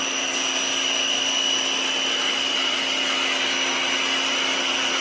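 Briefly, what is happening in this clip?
Simoniz 1650 PSI compact electric pressure washer running, a steady motor-and-pump whine over the hiss of its water spray.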